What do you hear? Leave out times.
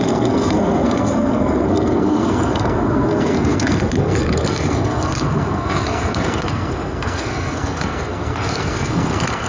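Inline skate wheels rolling on a paved path.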